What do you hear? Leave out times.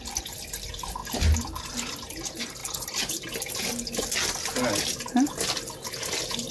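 Water running down a plastic downpipe and out onto ice packed in a drain gully, run through to melt the ice.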